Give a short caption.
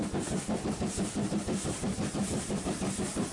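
Steam locomotive hauling a train, heard from an open coach window.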